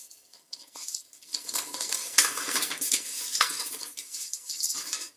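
A metal spoon and cookware scraping and clattering in irregular bursts as fried small fish are added to the pickle gravy in an aluminium pan.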